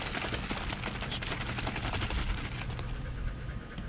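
Squeeze bottle of black tie-dye shaken hard by hand, the liquid sloshing inside in a fast run of short strokes that dies down about three seconds in.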